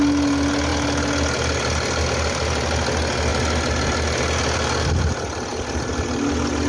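Mercedes-Benz 320D diesel engine idling steadily, with a steady whine that fades out about one and a half seconds in and comes back near the end. A brief low thump about four and a half seconds in.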